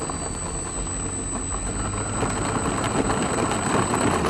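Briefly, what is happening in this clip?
The motor and propeller of a radio-controlled Yak-55 model airplane running on the ground, with a steady high whine over a low hum.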